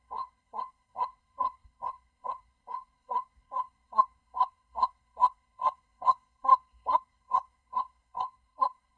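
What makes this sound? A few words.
waterhen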